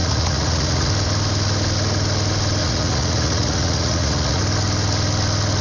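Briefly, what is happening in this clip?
1930 BSA 770 cc V-twin motorcycle engine running steadily on the road.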